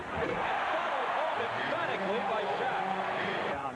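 Basketball arena crowd noise: a loud, dense din of many voices, with individual shouts rising and falling through it. It cuts off abruptly near the end.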